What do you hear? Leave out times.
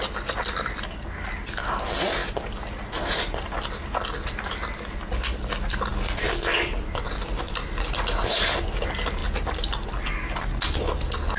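Close-miked eating sounds: a person chewing and biting mutton curry and rice eaten by hand, with a steady run of wet mouth clicks throughout.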